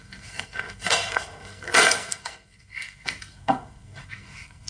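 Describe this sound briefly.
Clear plastic sandwich wrapper crinkling and crackling as it is handled and torn open.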